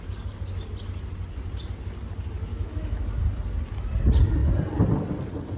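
Steady rain falling. About four seconds in, a low rumble of thunder swells and grows louder.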